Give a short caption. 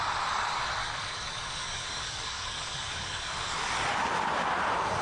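Narrow-gauge steam locomotive working toward the listener.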